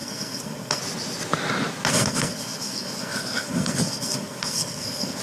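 Chalk writing on a blackboard: faint scratching with a handful of short, sharp taps as the chalk strikes the board.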